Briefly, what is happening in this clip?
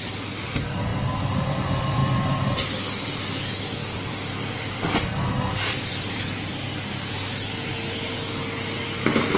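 A Henry vacuum cleaner running steadily, its nozzle sucking up crumbs, with a few brief louder bursts over the even motor hum and hiss.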